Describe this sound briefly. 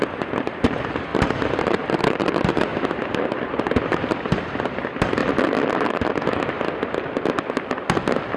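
Aerial firework shells bursting one after another in a dense, continuous barrage of bangs with no pause.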